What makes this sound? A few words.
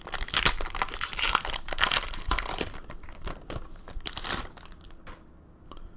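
booster pack wrapper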